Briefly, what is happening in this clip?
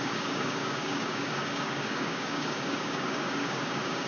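Sauté pan of rabbit pieces with freshly added rabbit stock sizzling on a gas burner while the pan is moved by its handle.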